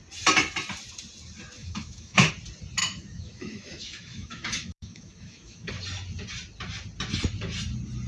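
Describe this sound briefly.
Keys on a keyring clinking and rattling in irregular sharp clinks as a puppy bites and paws at them.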